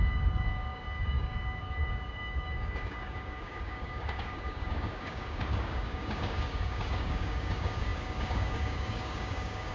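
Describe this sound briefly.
Dutch level-crossing warning bell ringing steadily as the barriers come down, under a low rumble.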